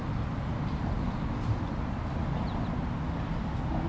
Recorded right next to the river between the railway and the road.
Recorded on a Zoom H2N
Ontario, Canada, 7 June 2020, ~11:00